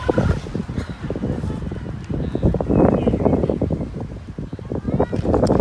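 Outdoor park background: indistinct voices of people nearby, rising a little about halfway through, mixed with handling noise close to the microphone.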